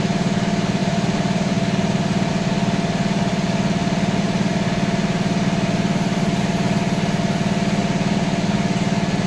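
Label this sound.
CNC machine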